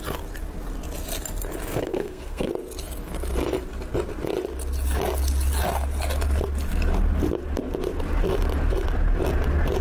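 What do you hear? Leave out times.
Small chunks of hard clear ice crunched between the teeth in a steady rhythm of bites.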